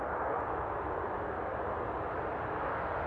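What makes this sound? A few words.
jet airliner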